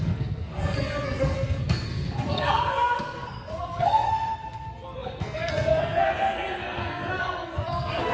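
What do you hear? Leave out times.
A volleyball being hit and bouncing on the hardwood gym floor.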